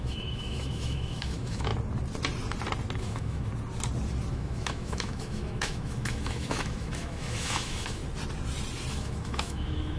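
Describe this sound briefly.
Paper envelope being handled and opened and a card slid out of it: scattered sharp paper crinkles and taps.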